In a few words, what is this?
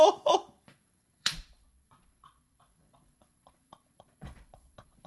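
laughter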